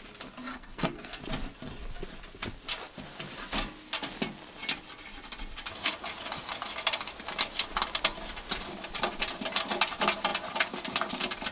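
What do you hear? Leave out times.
Sheet-metal panels of a folding tent wood stove being slotted together by hand: irregular clinking, scraping and rattling, with several sharp metal knocks.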